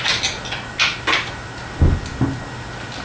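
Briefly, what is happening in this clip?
A 5 mm Allen key working a bicycle seat-post clamp bolt loose.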